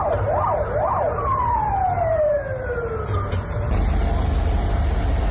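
Emergency vehicle siren in a fast rising-and-falling wail. About a second in it winds down in one long falling tone. About four seconds in, a steady low vehicle-engine rumble with a steady hum takes over.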